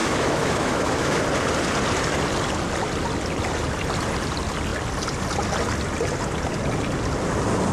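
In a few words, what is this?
ocean waves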